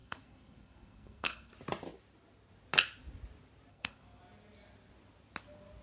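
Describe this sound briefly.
Cadbury Dairy Milk milk-chocolate bar being snapped apart square by square.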